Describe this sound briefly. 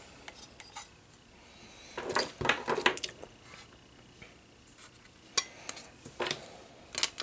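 Security-camera mounting parts being handled: irregular clicks and knocks of the plastic bracket, metal junction-box base and cable connectors against each other and the table.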